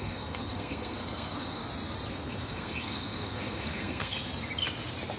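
Steady high-pitched chorus of insects in woodland, with a low rumbling noise underneath and one sharp click about four seconds in.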